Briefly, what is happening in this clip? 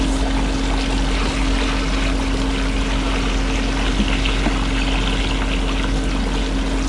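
Water pouring steadily out of several plastic buckets into a shallow pond, a continuous splashing pour.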